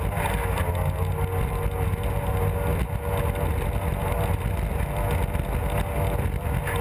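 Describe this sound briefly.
Mercury racing outboard engine on a hydroplane race boat running hard at speed, a steady high drone whose pitch dips briefly a couple of times. Heavy wind and water rumble underneath it.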